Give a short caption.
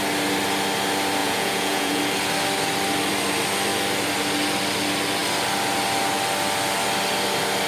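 Hoover upright vacuum cleaner switched on, its motor spinning up with a rising whine.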